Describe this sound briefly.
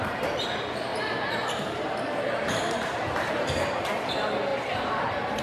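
Gym crowd talking and calling out over a basketball game, with the ball bouncing on the hardwood floor, echoing in the large hall.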